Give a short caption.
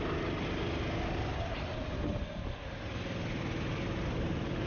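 390cc four-stroke kart engine running at speed, its note rising and falling again and again as the throttle is opened out of corners and lifted for braking, over a steady rushing noise.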